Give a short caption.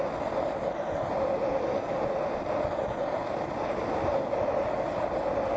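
Bernzomatic hand torch burning with a steady, unbroken hiss, its flame held on a refrigerator evaporator's solder joint to melt it out. The solder does not give way under this torch.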